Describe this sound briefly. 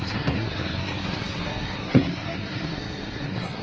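A steady low engine hum, with two sharp knocks.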